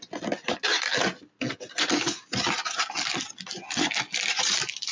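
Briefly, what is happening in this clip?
Cardboard 2021 Absolute Football hobby box being torn open and its wrapped card packs slid out and stacked.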